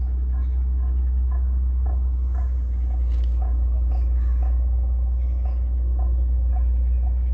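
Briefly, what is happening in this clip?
A loud, steady low rumble, with short sharp ticks scattered through it.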